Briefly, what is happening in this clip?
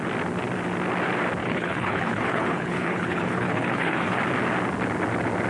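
Steady drone of propeller aircraft engines over a rushing noise.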